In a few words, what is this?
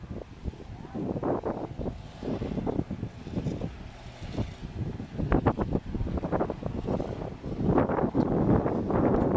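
wind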